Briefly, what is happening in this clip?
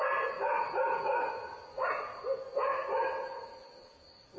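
A dog barking over and over in runs of barks.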